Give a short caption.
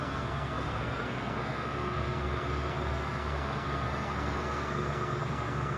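A State Railway of Thailand diesel passenger train pulling out and running past the platform: a steady mix of wheel noise and engine noise.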